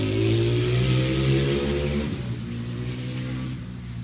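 Motorcycle engine running at high revs on the track. Its pitch drops about two seconds in and the sound fades as the bike moves away.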